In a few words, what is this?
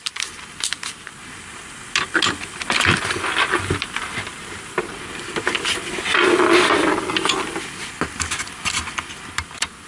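cordless drill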